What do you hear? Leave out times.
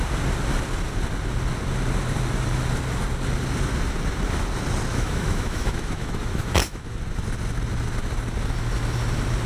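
Motorcycle pulling away from a stop.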